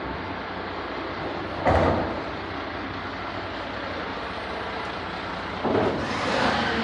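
Mercedes-Benz refuse lorry's diesel engine running steadily, with a sharp metal clank about one and a half seconds in and another about five and a half seconds in, after which the din of the bin-loading gear stays louder.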